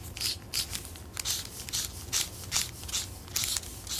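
Black felt-tip marker scratching across a brown paper bag in quick short strokes, about three a second, faint.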